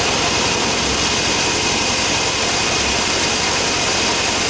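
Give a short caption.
Engine-driven portable sawmill running steadily while cutting a coconut log, a continuous sawing whine.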